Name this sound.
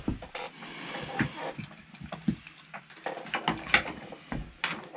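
clicks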